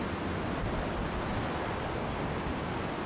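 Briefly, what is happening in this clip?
Baspa River whitewater rapids rushing in a steady, unbroken wash of water noise.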